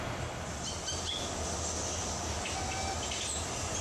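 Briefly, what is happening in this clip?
Birds chirping: several short high chirps.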